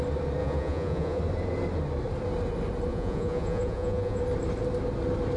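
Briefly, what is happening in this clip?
Cabin noise aboard a 2004 Gillig Low Floor 30-foot transit bus at road speed: a steady engine drone and road rumble with a steady whine over it.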